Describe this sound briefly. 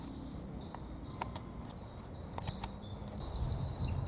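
Woodland birdsong.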